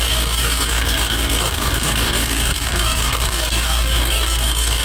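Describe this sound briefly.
Dodge Challenger drag car's engine idling loudly through its exhaust.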